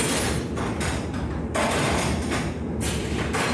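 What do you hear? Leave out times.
Fork tines pricking raw pizza dough rounds on a stainless steel table.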